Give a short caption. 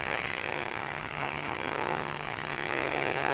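Airbus A320-214's twin CFM56-5B turbofan engines running at low taxi thrust, a steady jet noise that swells and eases slightly as the airliner taxis by.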